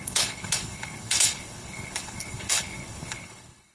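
Several sharp clicks at uneven intervals, the loudest about one and a half seconds in, over a low steady hum; everything fades out just before the end.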